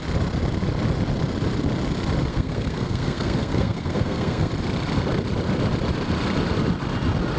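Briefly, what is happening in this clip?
Riding a motorbike in city traffic: a heavy, fluttering low rumble of wind on the microphone and engine noise.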